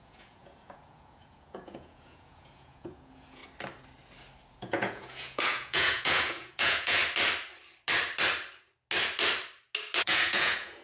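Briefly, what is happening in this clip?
Wooden mallet tapping glued wooden drawer-slide supports into place in a frame.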